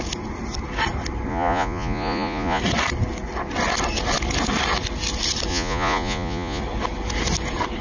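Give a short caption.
Plastic Lego bricks and Technic parts clicking and snapping together as they are handled and pressed into place, in irregular sharp clicks.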